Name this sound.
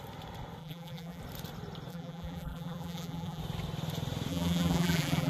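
motor vehicle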